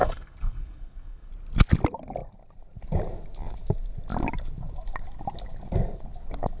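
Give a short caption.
Underwater water noise, gurgling and sloshing against the camera's waterproof housing, with many short knocks and clicks scattered throughout.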